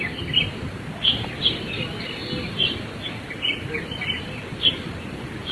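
Birds chirping: many short, high chirps scattered throughout, faint, over a steady low background rumble.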